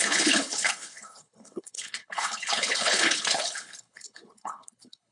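Water running and splashing in a bathroom sink as a man rinses shaving cream off his face, in two stretches, one at the start and a longer one from a little over one and a half seconds in.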